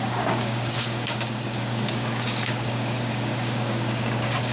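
Corn tortillas frying in shallow vegetable oil with a steady sizzle over a constant low hum, while metal tongs click sharply against the pan a few times in the first three seconds as a taco shell is turned and lifted out.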